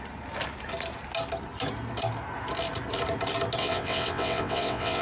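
Ratchet wrench clicking in short irregular strokes as the nuts on a crop-divider mounting bracket are tightened, with a faint steady hum behind it.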